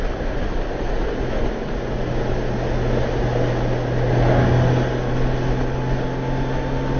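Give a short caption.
Honda GL1800 Goldwing's flat-six engine pulling away from a stop.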